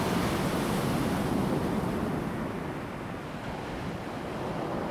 Nantian Coast, 台東縣達仁鄉 - sound of the waves
Waves, Rolling stones
Zoom H2n MS+XY
Taitung County, Daren Township, 台26線, 23 April 2018